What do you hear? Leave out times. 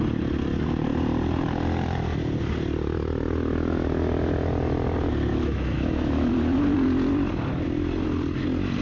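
Off-road vehicle engine running and revving, its pitch rising and falling continuously.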